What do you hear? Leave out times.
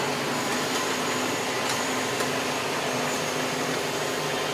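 John Deere 6420 tractor's diesel engine running steadily, heard from inside the cab.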